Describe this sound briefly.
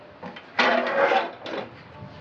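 Angle grinder with a cut-off disc cutting through the rusted sheet steel of a Series 1 Land Rover front grille panel.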